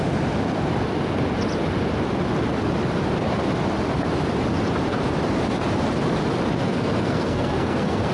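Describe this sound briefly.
Steady rushing of a mountain stream flowing over a gravel bed, with a few faint ticks.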